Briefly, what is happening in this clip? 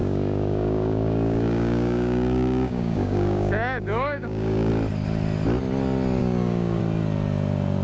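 Honda CG 160 single-cylinder motorcycle engine accelerating hard.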